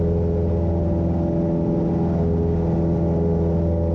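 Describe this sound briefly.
Cessna 172 Skyhawk's piston engine and propeller running steadily in flight at a constant pitch, heard close up from the engine cowling.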